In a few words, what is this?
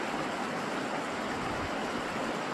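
river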